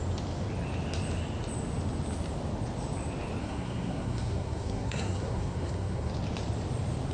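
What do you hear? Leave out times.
Forest ambience over a steady low background rumble.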